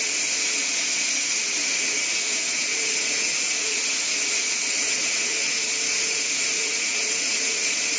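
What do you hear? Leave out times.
Tank-type wet-dry sofa-cleaning vacuum running steadily, a constant hum under a loud suction hiss as its crevice nozzle is drawn over the upholstery fabric.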